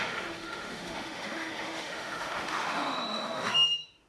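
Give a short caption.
Heavy 18-foot solid-wood garage door closing under its electric opener: a steady running, rattling noise as it travels down its tracks.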